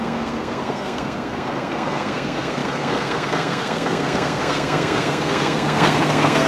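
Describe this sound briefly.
Outboard engines on center-console boats running hard at speed, a steady engine drone under the rush of wake and water spray.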